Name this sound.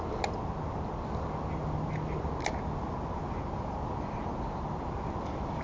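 fish splash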